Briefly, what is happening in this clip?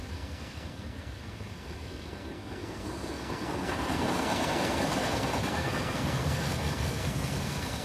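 Freight cars of a Norfolk Southern train rolling past at speed, steel wheels rumbling on the rails in a continuous noise.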